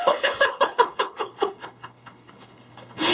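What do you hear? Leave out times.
A man laughing hard.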